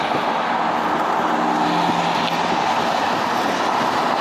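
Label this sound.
road noise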